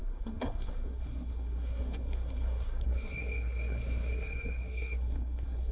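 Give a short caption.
Truck engine running low and steady as the truck creeps forward.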